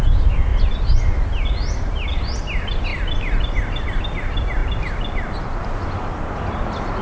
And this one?
Soundscapes > Urban
AMBSubn-Spring Madisonville Neighborhood Midday with traffic QCF Cincinnati ZoomH4n
Neighborhood Afternoon with passing traffic